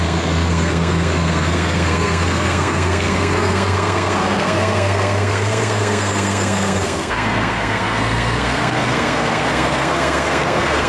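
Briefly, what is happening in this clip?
Heavy diesel truck engines running as the trucks move over a gravel quarry road: a deep steady engine note, with a thin high whine in two stretches. The sound changes abruptly several times.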